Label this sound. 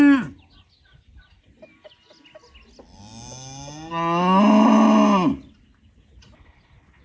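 cow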